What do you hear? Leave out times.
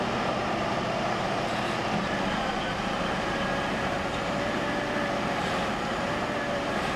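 CAT 5130 mining excavator's diesel engine running steadily under load through a dig-and-swing cycle, with two steady whining tones over the engine noise.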